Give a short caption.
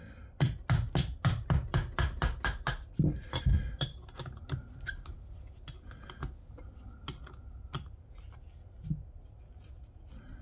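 A spanner working loose the oil fill cap on a Honda GL1000 Goldwing's aluminium final drive casing.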